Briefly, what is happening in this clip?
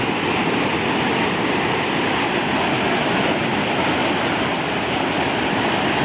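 Flood-swollen river pouring over a dam spillway and through rapids.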